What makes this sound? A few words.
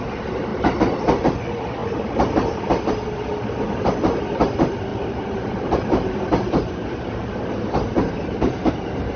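train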